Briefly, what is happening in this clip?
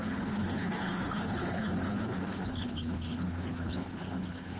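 Heavy diesel engine of a Caterpillar tracked excavator running steadily as it digs.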